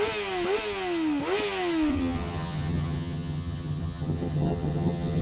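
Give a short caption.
Sport motorcycle engine idling and revved through its cut-out-valve exhaust.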